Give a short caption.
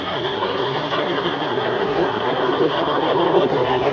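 Hornby model Class 50 diesel locomotive's DCC sound decoder playing a Legomanbiffo Class 50 engine sound file through a large EM2 speaker, with the engine running steadily under load.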